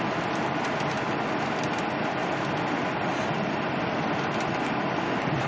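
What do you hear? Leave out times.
Steady drone inside a semi-truck's cab cruising at highway speed: diesel engine hum mixed with tyre and road noise. A low engine hum swells and fades a couple of times.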